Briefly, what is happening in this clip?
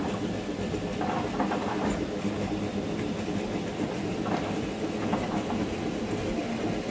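Train running along the track, heard from the driver's cab.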